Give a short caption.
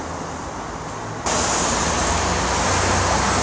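Steady street traffic noise.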